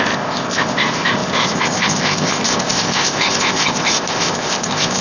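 Small dog licking and scratching at a glazed ceramic plant pot: a fast, uneven run of small clicks and scrapes that grows denser about a second in.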